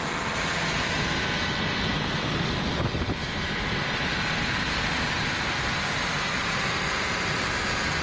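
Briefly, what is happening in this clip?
Propeller engine running in flight, loud and steady, mixed with rushing air.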